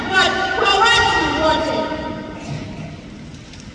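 A boy reading aloud into a handheld microphone, then a pause for about the last second and a half.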